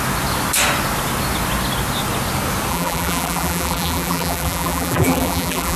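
Light handling noises as wax-dipped candle wicks are hung over a wire rack: a brief brushing swish about a second in, another just after five seconds followed by a small click, over a faint steady hum.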